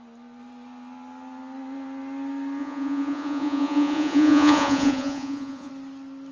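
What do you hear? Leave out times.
Saab 96 rally car's three-cylinder two-stroke engine held at high revs as the car approaches on gravel, growing louder and rising slightly in pitch.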